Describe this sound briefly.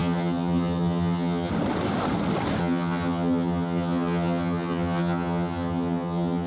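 Steady wind noise on the microphone over sea-water ambience: a low, even noise with no distinct engine tone.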